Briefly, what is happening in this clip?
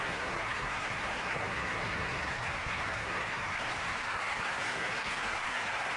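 Concert-hall audience applauding steadily.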